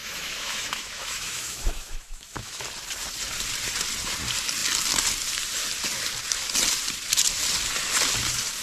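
Grass and corn leaves rustling as handfuls of grass are grabbed and cut near the ground, with several sharp snaps of stems, the loudest about one and a half to two and a half seconds in.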